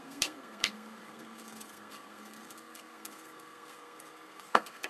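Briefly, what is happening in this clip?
Chef's knife cutting pineapple on a plastic cutting board, sped up: sharp clicks and taps.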